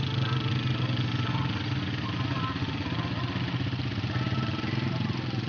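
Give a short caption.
Honda Rancher 420 ATV's single-cylinder engine running steadily while the quad sits half-submerged in muddy water, its wheels churning the water.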